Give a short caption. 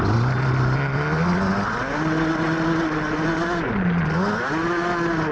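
Yamaha Banshee ATV's two-stroke twin engine revving up under way while riding, holding high revs, dipping briefly.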